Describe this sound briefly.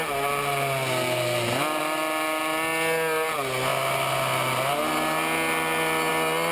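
Minimoto's small two-stroke engine at racing speed, heard from on board. It holds high revs on the straights, and its pitch drops and climbs back several times as the bike slows for corners.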